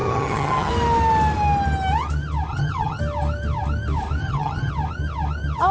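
Ambulance siren: a wail sliding slowly down in pitch, then about one and a half seconds in switching to a fast yelp that rises and falls about three times a second, over the low rumble of the van's engine.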